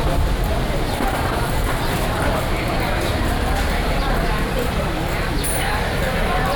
學甲公有市場, Xuejia Dist., Tainan City - Walking in the public market
Walking in the public market, Traditional market block, Traffic sound
Xuejia District, Jisheng Road, 106號公有市場, 15 May 2019